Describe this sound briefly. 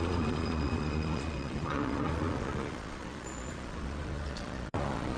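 Metre-gauge electric street trams.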